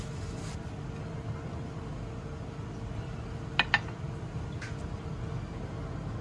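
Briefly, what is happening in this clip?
Steady low background hum with scattered light clicks and taps of a spoon, chopsticks and ceramic dishes being handled while food is plated. A sharper double click comes late on.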